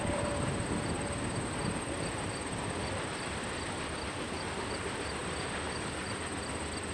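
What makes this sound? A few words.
insect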